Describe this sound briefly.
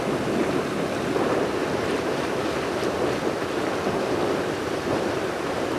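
Steady rush of sea water and wind, an even noise with no engine tone.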